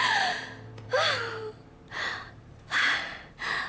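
A woman sighing with relief after a success: two voiced sighs that fall in pitch, then three short breathy exhalations.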